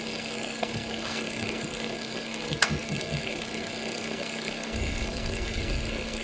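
Small walking-beam Stirling hot air engine running steadily at about 1900 rpm, its ball-bearing linkages and flywheel turning a small DC generator, with a steady hum. A single sharp click comes about three seconds in, and a low rumble joins in near the end.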